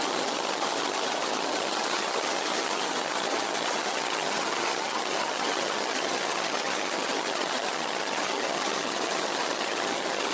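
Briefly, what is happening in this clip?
Rushing whitewater tumbling over rocks, steady and fairly loud, with a deep rumble underneath.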